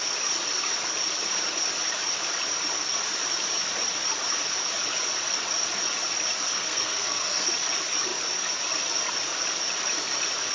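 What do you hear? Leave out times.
Steady rushing of running water, unchanging throughout, with a constant thin high-pitched tone held above it.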